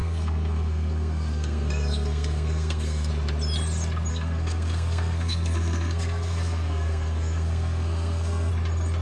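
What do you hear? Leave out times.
Tracked bulldozer's diesel engine running steadily as the machine pushes through brush, a continuous low drone with faint scattered clicks over it.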